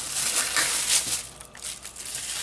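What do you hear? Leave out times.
Plastic wrap and a plastic bag crinkling and rustling as they are pulled off a thawed slab of pizza dough by hand, in uneven crackles with no steady rhythm.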